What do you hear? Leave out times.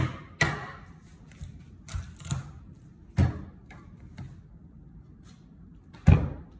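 Raw lamb and a large knife being worked on a wooden butcher block.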